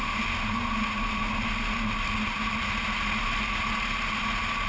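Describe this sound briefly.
A BMW Z4 Coupé cruising at steady speed: wind rushing over an outside-mounted camera, with road noise and a constant engine drone underneath.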